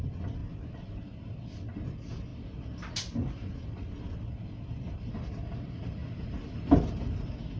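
Passenger train running along the line, a steady low rumble, with a sharp knock a little before halfway and a louder knock near the end.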